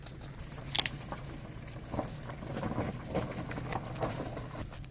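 Dry brushwood being snapped and pulled over stony ground: scattered crackles and taps, with one sharp snap about a second in.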